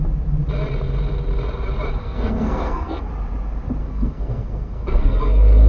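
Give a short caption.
Car cabin noise while driving slowly in town.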